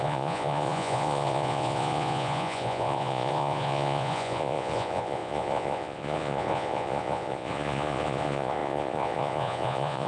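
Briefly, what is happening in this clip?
Engine of a homemade circular sawmill running with the blade spinning free, not cutting.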